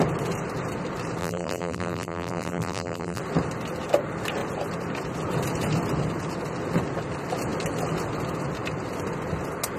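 Steady rush of storm wind and rain over the road noise of a moving vehicle, with occasional sharp taps against the vehicle.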